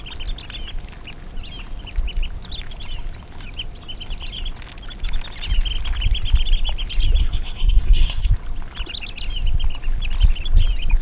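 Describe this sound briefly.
Ducks calling, a steady run of rapid high chirping calls in clusters, over low wind rumble on the microphone.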